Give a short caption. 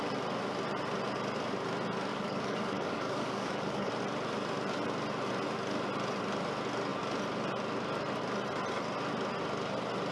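Ride-on mower engine running steadily under load as it cuts through tall, overgrown grass and weeds.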